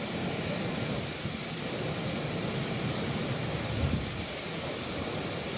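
Steady rushing noise of wind on the microphone, with a couple of faint knocks about three and a half seconds in.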